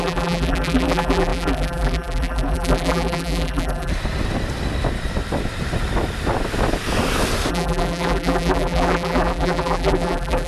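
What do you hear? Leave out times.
Wind rushing over the microphone of a rider on a moving Kawasaki Z900 motorcycle, a loud steady rumble of air and road noise with the bike's inline-four engine running underneath. There are a few brief louder rushes of air along the way.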